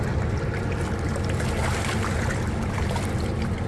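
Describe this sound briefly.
Ambience at the bank of the Rhine: water lapping over a steady low drone.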